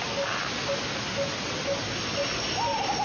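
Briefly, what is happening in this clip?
Outdoor animal sounds.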